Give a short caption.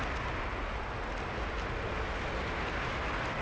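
Road traffic heard from a moving bicycle, over a steady low rumble of wind and road noise on the bike-mounted GoPro's microphone.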